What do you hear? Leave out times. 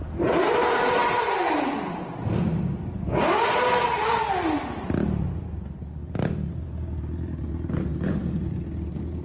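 City traffic heard from inside a moving taxi: the cab's steady road drone.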